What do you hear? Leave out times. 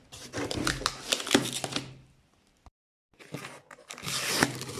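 Crumpled packing paper in a cardboard box rustling and crinkling as it is lifted and pushed aside by hand, in several bouts with short pauses between them.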